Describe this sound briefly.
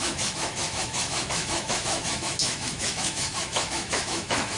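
Hand saw cutting through a dead stub of very hard American hornbeam (ironwood) wood, in quick, even back-and-forth strokes.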